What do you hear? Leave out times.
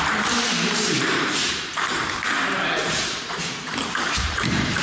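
Table tennis ball clicking against bats and the table during rallies, with voices talking in the background.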